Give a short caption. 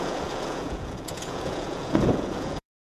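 Rain and wind noise in a thunderstorm, heard from a car.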